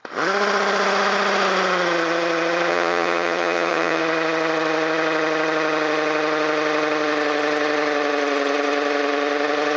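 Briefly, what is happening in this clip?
Chicago Electric 18-volt cordless 1/2-inch hammer drill running continuously for nearly half a minute, driving a masonry bit under heavy pressure.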